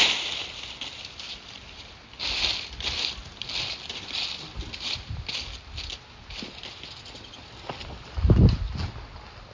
Soundscapes > Nature
Raking katalpa leaves 11/16/2023
Raking katalpa leaves
raking, nature, leaves